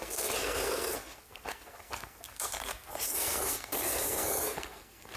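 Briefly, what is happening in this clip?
People eating spicy cold noodles close to the microphone: constant wet chewing and crunching clicks.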